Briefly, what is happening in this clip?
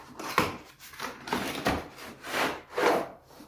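Cardboard box scraping and rubbing against a round wooden serving dish as the dish is worked out of its packaging, in a run of rasping strokes.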